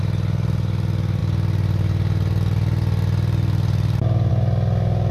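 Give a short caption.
Case 1816B skid steer's Honda 620 V-twin engine running at a steady speed as the machine drives.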